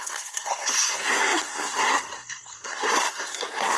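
Close-up crunching and crackling of refrozen ice coated in matcha powder being bitten and chewed, in irregular sharp crunches, with the loudest crunch a little after three and a half seconds in.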